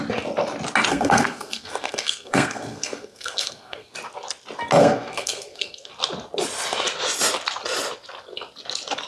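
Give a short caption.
Wooden chopsticks and spoons clinking and scraping against stainless steel bowls while people eat bibimbap, with chewing heard between. The taps are irregular.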